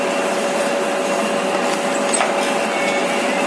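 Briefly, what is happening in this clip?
Single-die plate-making machine with a 12-inch die running.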